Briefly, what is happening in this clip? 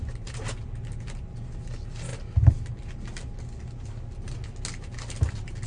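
Trading card packs being taken out of a cardboard hobby box and handled on a tabletop: scattered taps, rustles and short scrapes, with a pack torn open and its cards laid down. A low steady hum runs underneath.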